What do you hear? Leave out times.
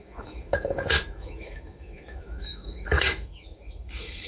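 Steel gear parts of a tractor differential clinking and knocking together as the crown wheel, bevel pinions and thrust washer are handled and fitted by hand. The clinks come in short, scattered runs, some ringing briefly.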